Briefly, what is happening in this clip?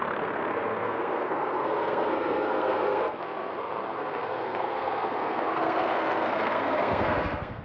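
Military attack helicopter noise, a loud steady engine-and-rotor drone, cut abruptly several times.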